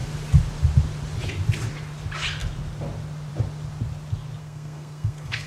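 Handling noise from a handheld camcorder being swung about: irregular low thumps and a few brief rustles over a steady low hum.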